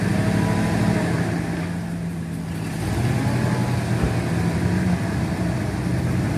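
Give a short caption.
Full-size Ford Bronco's engine running at low revs as the truck crawls through a deep rut, its pitch stepping up and down with the throttle.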